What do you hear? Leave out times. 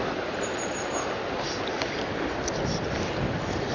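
Steady rush of flowing river water with wind buffeting the microphone.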